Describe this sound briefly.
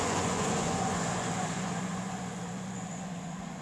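A train passing through the station at speed.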